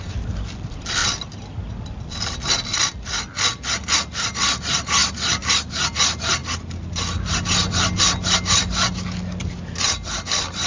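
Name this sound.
hand saw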